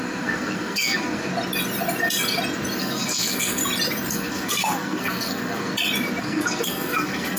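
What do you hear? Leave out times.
Spicy snail sauce bubbling in a wok over a gas burner.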